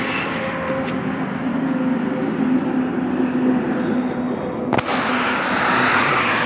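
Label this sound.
vehicle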